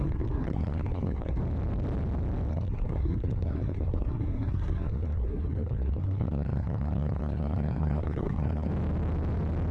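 Yamaha XVS1300's V-twin engine running at a steady pitch while riding, without revving up or down.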